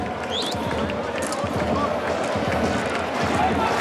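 Football stadium sound during open play: a steady crowd murmur with scattered shouts and short low thuds of the ball and players on the pitch.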